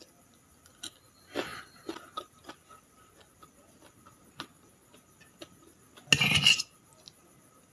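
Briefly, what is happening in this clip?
A metal fork clinking and scraping on plates, in scattered sharp clicks and short clatters.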